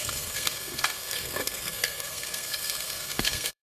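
Fork and knife clicking lightly against a plate a few times over a faint steady hiss. The sound cuts off suddenly near the end.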